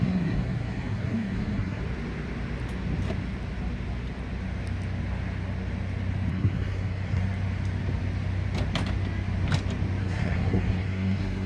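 A steady low mechanical hum, with a few faint knocks and clicks near the end.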